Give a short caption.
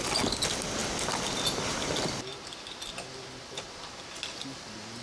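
Irregular light clicks and knocks of a climber's boots and climbing gear against an aspen trunk during the climb.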